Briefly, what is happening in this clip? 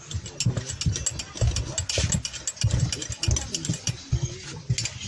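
Teaspoon stirring tea in a glass set in a metal glass holder, clinking against the glass in quick, irregular ticks.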